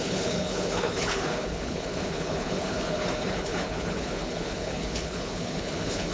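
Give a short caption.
Tram running along its track: a steady hum of wheels and motors, with sharp knocks over rail joints several times and short high squeals after some of them.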